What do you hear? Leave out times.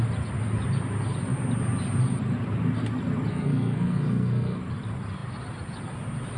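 Steady traffic rumble from vehicles on the elevated toll road overhead.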